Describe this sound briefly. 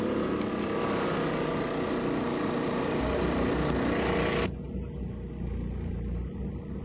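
An engine runs steadily throughout.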